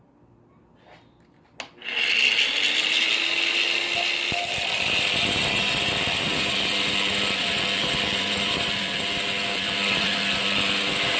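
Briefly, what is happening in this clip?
Makita variable-speed angle grinder switching on with a rising whine as it spins up.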